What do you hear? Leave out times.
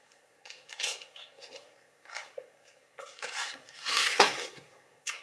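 A person drinking in gulps from a plastic cup close to the microphone, with small wet mouth clicks and swallows.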